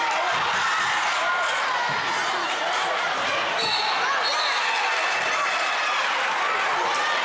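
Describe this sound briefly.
Basketball game sound in a gym: a basketball dribbling on the hardwood floor, sneakers squeaking now and then, and spectators talking and calling out.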